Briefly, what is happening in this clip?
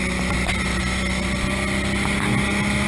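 Engine of a 21-foot Four Winns cuddy cabin boat running under way.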